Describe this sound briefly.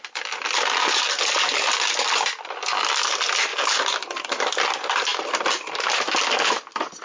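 Clear plastic toy packaging crinkling and crackling as hands handle and squeeze it.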